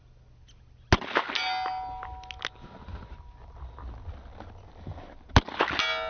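Two shots from a Smith & Wesson 686 .357 Magnum revolver, about four and a half seconds apart. Each is answered a moment later by a steel target clanging and ringing on, a sign of a hit.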